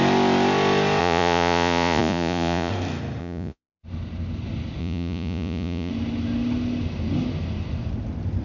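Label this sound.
truck engine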